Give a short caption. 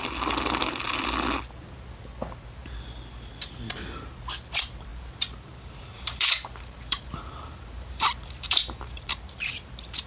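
Mango drink being sucked up through a plastic drinking straw.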